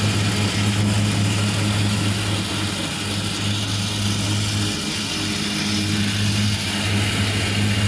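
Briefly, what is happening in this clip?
Small electric corn grinder with a cyclone separator running steadily, grinding corn into meal: a constant motor hum under a hiss of air and grain as the kernels are drawn up the suction hose.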